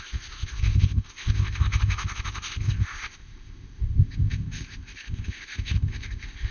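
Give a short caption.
Round watercolor brush scratching and rubbing across cold-press watercolor paper in repeated sideways strokes, with irregular low rumbles underneath.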